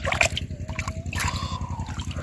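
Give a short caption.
Hands sloshing and splashing in a shallow muddy puddle while groping for and grabbing a fish.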